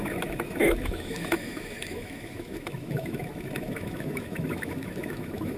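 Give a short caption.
Muffled underwater sound heard through the camera housing: scuba divers' exhaled bubbles gurgling, swelling and fading.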